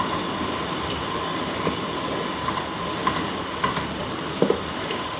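Wooden spatula stirring thick carp roe in a steel bowl over a steam bath, with light clicks against the bowl about once a second over a steady hiss and a thin steady tone.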